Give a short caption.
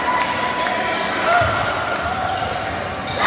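A basketball being dribbled on a hardwood court, with short shouts and calls from players and spectators echoing in a large hall.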